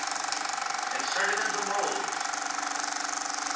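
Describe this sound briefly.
Steady mechanical hum with hiss, holding several fixed tones.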